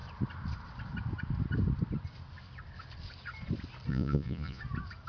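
Chickens clucking and chirping in short, scattered calls, with a few stretches of low rumble in between.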